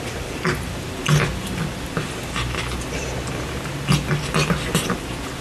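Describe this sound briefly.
Persian cat lapping water from a thin trickle running out of a bathroom faucet: irregular wet clicks of its tongue, with the water dripping into the sink.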